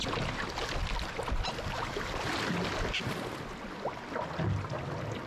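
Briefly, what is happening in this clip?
Canoe moving through a rippling river current: water rushing and splashing against the hull, with paddle splashes and some wind on the microphone.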